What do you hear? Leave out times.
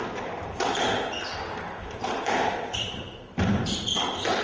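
A squash rally: the ball smacking off rackets and the court walls in a long, irregular run of sharp hits, with shoes squeaking on the wooden floor.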